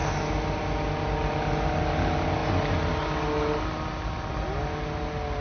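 A motor running steadily with a humming pitch that drops about three and a half seconds in and rises again a second later.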